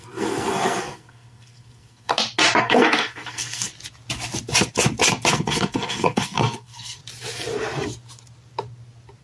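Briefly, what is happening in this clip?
Plastic laundry-detergent jugs and their caps being handled: two scraping rustles.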